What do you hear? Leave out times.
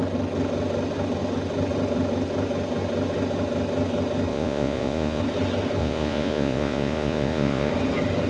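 Washing machine motor running with a steady, even hum that keeps one pitch throughout.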